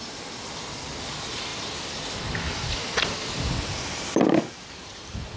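Handling clicks and knocks from a DeWalt DCF620 cordless screwdriver body and its metal bit as the bit is swapped in the hex chuck: a sharp click a little past two and a half seconds in, one heavy knock about four seconds in, and a few small clicks near the end, over a background hiss that swells and then drops after the knock.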